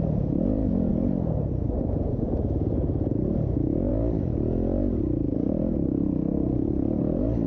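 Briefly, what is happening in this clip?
Dirt bike engines revving, their pitch climbing and dropping again and again as the throttle is worked, with more than one bike running at once.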